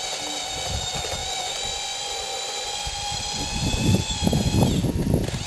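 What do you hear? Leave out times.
Radio-controlled model bulldozer's drive motors and gearbox whining steadily as it crawls over dirt.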